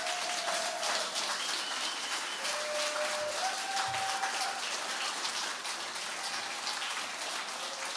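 Audience applauding, a dense patter of hand claps that slowly dies down toward the end, with a few faint voices calling out over it.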